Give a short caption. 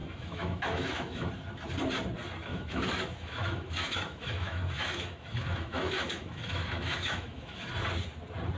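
Hand plane shaving the edge of a wooden flush door.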